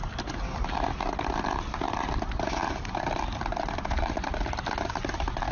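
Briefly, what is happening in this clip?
Plastic leash handle scraping and clattering along asphalt as it drags under a walking dog: a run of irregular clicks and scrapes over a low outdoor rumble.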